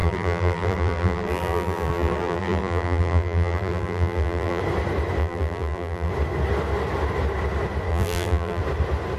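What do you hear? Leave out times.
Canadian Pacific diesel locomotives and loaded oil tank cars rolling slowly past, with a steady, loud low rumble. A thin, steady squeal runs through it, and there are scattered sharp clicks from the wheels on the rails.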